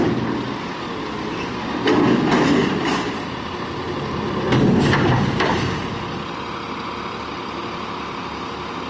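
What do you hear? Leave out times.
1999 Crane Carrier garbage truck running parked while its Impac CSL side-loader body works hydraulically.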